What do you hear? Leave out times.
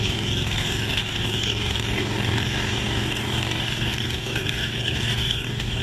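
Motorcycle engine running steadily during a ride.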